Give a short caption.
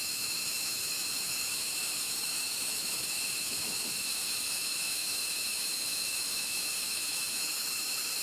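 F-15 Eagle jet engines running on the ground: a steady high-pitched turbine whine over a continuous rush.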